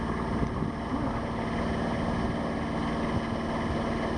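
A sailboat's engine running steadily while the boat motors along under way, a constant drone.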